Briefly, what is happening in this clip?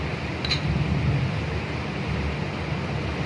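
A few light clicks of a steel spoon against a glass bowl and steel plate as semolina is spooned out, about three in all.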